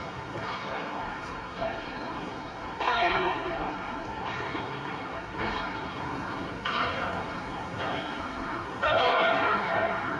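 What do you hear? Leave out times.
Church bells of the Basilica of Sant'Anastasia in Verona, rung full-circle in the Veronese system for a solemn concert.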